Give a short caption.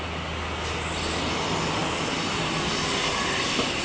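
Sydney Trains H set (OSCAR) electric multiple unit running in along the platform as it arrives.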